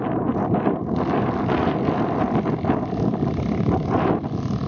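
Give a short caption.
Honda XR 250 Tornado dirt bike's single-cylinder four-stroke engine running, mixed with wind buffeting the microphone.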